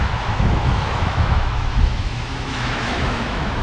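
Wind buffeting an action-camera microphone, an uneven low rumble over a steady outdoor hiss that grows a little brighter near the end.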